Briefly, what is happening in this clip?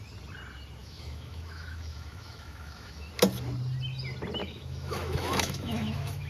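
Starter rope of a Honda GCV160 lawnmower engine pulled out of its recoil starter by hand.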